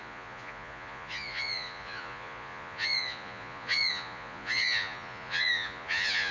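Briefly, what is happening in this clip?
Birds calling.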